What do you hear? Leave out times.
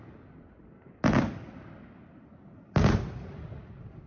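Aerial firework shells bursting in a steady sequence.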